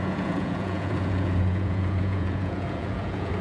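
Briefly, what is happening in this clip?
Kubota combine harvester's diesel engine running steadily with a low hum.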